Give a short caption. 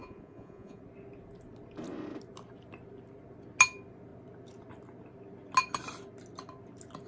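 Close-up eating sounds: chewing, with a metal spoon clinking against a ceramic soup bowl several times.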